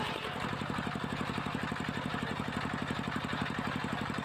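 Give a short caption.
Large circular sawmill blade ripping a waru (sea hibiscus) log lengthwise, a loud steady cutting noise over the hum of the saw's drive.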